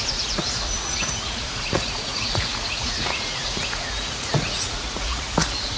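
Irregular footsteps crunching on dry leaf litter and roots of a forest path, over a steady low background hum. Small birds chirp and whistle high above the steps.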